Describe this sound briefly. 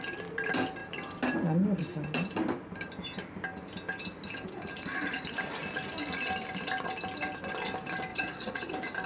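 Ghee melting in hot sesame oil in a pressure cooker, with a faint steady sizzle and crackle.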